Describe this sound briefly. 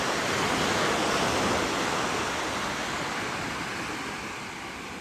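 Ocean surf.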